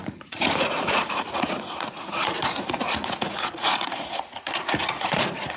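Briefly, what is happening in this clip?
Small cardboard boxes being opened and handled, rustling and scraping, with many sharp clicks from the plastic switch inserts and cover frames taken out of them.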